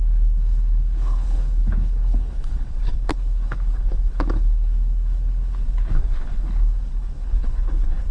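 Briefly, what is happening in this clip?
Off-road vehicle crawling over a rocky, muddy trail: a steady low rumble of engine and tyres with scattered sharp knocks and clunks as it goes over the rocks.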